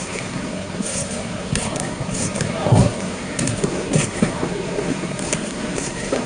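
Large tailor's shears snipping through folded cloth on a table: a quiet, irregular run of short crisp cuts, with a soft low thump about halfway through.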